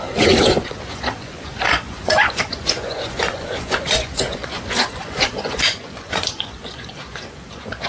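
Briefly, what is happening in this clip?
Close-miked eating of rice-cake dumpling soup: chewing, with a plastic spoon clicking and scraping against a glass bowl.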